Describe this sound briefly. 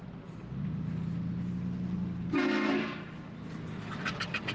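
HornBlasters aftermarket air horns on a pickup truck sounding in loud blasts, heard from inside the cab over the steady drone of the engine and road.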